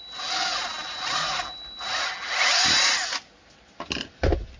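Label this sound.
cordless drill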